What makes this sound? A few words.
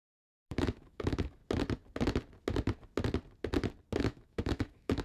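thuds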